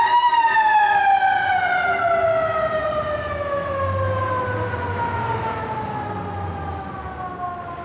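A siren rising for about a second and then slowly winding down in pitch.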